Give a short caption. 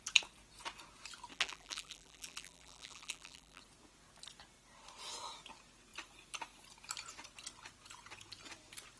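Close-up eating sounds of two people eating Korean-style instant noodles, rice cakes and kimchi: quiet chewing and mouth sounds with scattered small clicks of wooden chopsticks on bowls.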